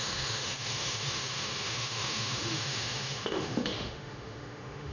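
Chicken pieces sizzling as they sauté in hot oil with garlic, onion and ginger in a pot. A little over three seconds in come a couple of sharp clinks, and after them the sizzling is quieter and duller.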